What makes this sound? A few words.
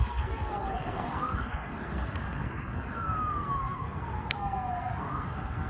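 siren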